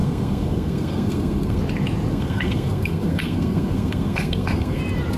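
Stray cat eating wet food off a plastic tray, with quick scattered clicks of chewing and licking, and a few short meows, over a steady low background hum.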